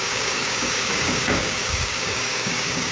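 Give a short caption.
Canister vacuum cleaner running steadily, a continuous rushing hiss.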